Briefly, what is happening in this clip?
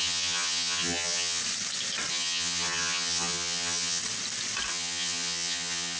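Chopped garlic and chili pepper sizzling and crackling in hot oil in a frying pan. A wooden spatula stirs them, with a few scrapes and knocks against the pan.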